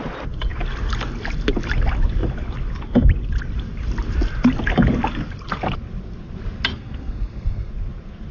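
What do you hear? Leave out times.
Canoe being paddled on a river.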